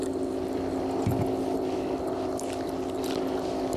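Bow-mounted electric trolling motor running with a steady hum, with a single thump about a second in and a few light clicks.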